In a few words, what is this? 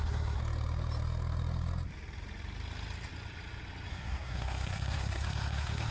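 tractor engine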